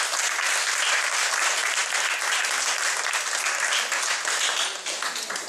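A room full of people applauding: dense, irregular hand clapping that thins out and dies down near the end.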